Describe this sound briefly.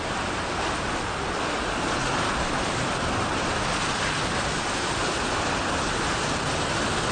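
Sea rushing and splashing past the hull of a trimaran under sail, with wind buffeting the microphone.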